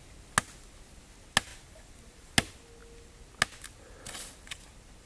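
Short knife blade chopping into the tough base of a bamboo shoot: five sharp blows about a second apart, then quicker, lighter cuts. The shoot's base is hard to cut, which she takes to mean it is dry.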